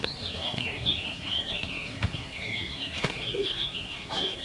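A songbird singing a continuous run of quick, varied high chirps and warbles. A few sharp clicks stand out, about two and three seconds in.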